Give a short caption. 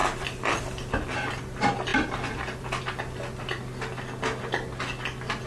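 Close-up eating sounds.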